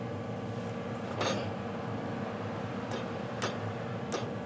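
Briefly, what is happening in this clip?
Hammer blows on steel at the shear-bolt mount of a John Deere 915 V-Ripper subsoiler shank, driving out the broken shear bolt with an old bolt used as a punch.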